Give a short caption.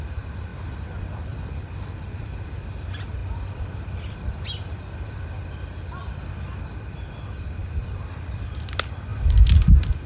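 Insects chirping in a steady high-pitched drone.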